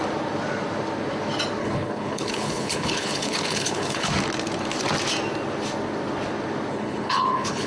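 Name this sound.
baking paper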